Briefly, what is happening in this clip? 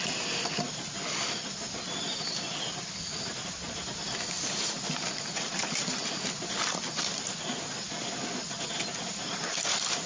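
Small rustles, taps and crackles as a baby monkey moves over stones and dry leaves.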